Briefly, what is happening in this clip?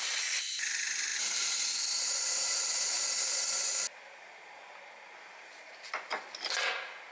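Hole saw cutting through a metal block on a milling machine.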